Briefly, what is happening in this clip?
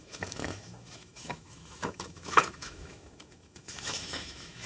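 Pages of a hardcover book being turned by hand: light paper taps and rustles.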